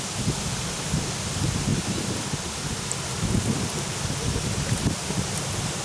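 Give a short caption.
Wind buffeting the microphone: a steady low rumble that rises and falls in gusts, over a faint hiss of open water.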